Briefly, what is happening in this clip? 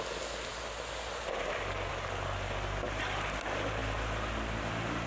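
Chopped bottle gourd frying in a large iron kadai over a wood fire.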